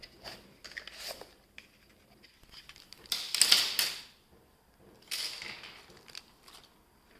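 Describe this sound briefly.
Unboxing and handling noises from an RC helicopter kit in a foam-lined hard case: scattered clicks and knocks, with a few longer crinkling rustles.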